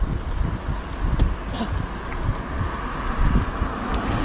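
Wind buffeting the microphone of a camera on a moving bicycle, a gusty low rumble. Near the end an oncoming car's approach rises under it.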